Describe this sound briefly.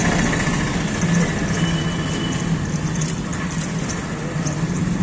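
Motorcycle engine running steadily at low riding speed, with a constant low hum, and street noise around it.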